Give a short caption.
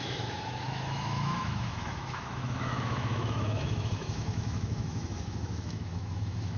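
Road traffic: motorcycle and car engines running and passing, a steady low hum that swells and fades as vehicles go by.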